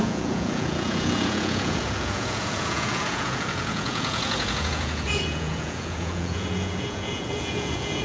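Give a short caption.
Tram running past along street rails and pulling away, a steady rumble of wheels and running gear.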